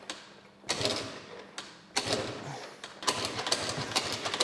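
Piaggio NRG scooter being kick-started: three kicks about a second apart, each turning the engine over briefly without it catching. The scooter won't start, and the kickstarter is being used because the battery is dead and the electric starter doesn't work.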